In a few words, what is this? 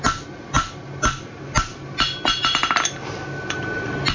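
hammer and anvil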